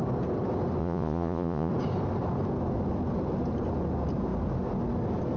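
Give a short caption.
2015 Subaru WRX's turbocharged flat-four engine heard from inside the cabin, pulling hard under full throttle with its pitch slowly climbing.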